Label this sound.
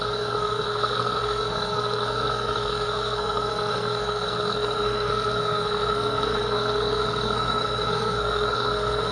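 metal lathe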